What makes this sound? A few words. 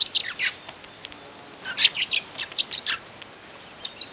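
songbird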